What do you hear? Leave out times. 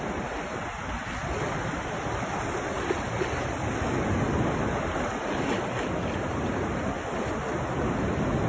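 Ocean surf: small waves breaking and washing up over the sand at the water's edge, a steady rush of water, with wind buffeting the microphone now and then.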